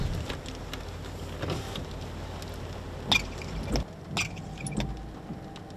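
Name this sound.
car interior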